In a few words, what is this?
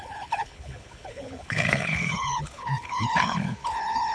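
fox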